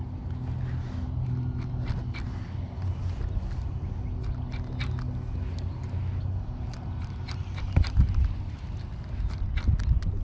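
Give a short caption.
Close handling of a fishing rod and spinning reel aboard a kayak: scattered small clicks and knocks.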